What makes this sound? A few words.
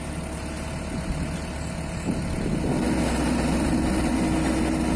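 excavator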